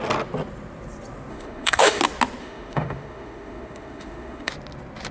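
Thin PET plastic strips crinkling as they are handled, then clear packing tape pulled off its roll with a short loud rip about two seconds in, followed by a few faint clicks.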